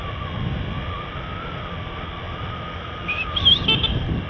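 Small street motorcycle's engine running at low speed, a steady rumble with wind on a helmet-mounted microphone. Around three and a half seconds in, a brief high-pitched sound rises over it, with a short louder swell just after.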